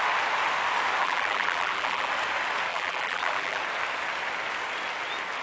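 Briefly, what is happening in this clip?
Audience applauding, steadily fading away.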